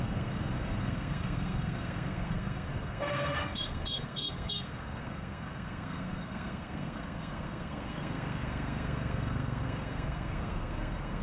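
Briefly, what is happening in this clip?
Motor vehicle engine and road noise running steadily, with horns honking.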